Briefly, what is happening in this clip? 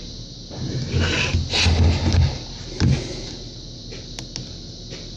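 Plastic housing of a Spypoint Link 3G trail camera handled and turned over on a table.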